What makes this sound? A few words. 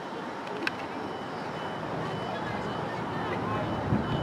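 reversing alarm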